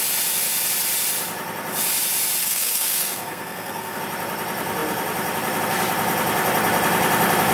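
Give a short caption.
Compressed air hissing hard from a shop air hose.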